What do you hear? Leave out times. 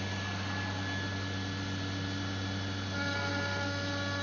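CNC router cutting a wood sheet: a steady spindle whine over a low machine hum.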